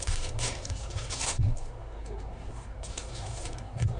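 Hockey card packs and cards handled on a table: scattered rustles and clicks, with a dull knock about one and a half seconds in and a smaller one near the end.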